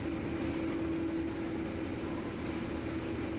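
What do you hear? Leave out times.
Steady machinery hum of an indoor pool room, an even rushing noise with one constant low drone throughout.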